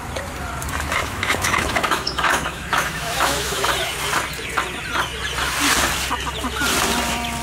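Chickens clucking in short calls, mostly near the end, over scattered light knocks and clicks.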